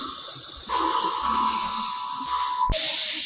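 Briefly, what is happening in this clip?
Gravity-feed spray gun hissing as it sprays red paint onto a masked motorcycle fuel tank.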